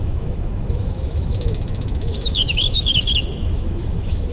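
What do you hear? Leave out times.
Meadow dawn ambience.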